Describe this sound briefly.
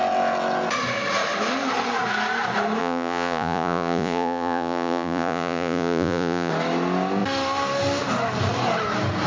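Drift cars' engines revving hard, pitch swinging up and down again and again as they slide through the corners, over tyre squeal from the sliding rear wheels.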